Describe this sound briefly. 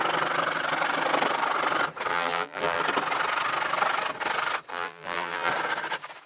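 Workshop noises.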